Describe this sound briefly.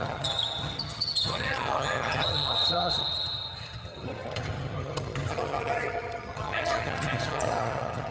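Basketball game sounds in a large, near-empty sports hall: the ball bouncing on the hardwood court amid players' voices calling out.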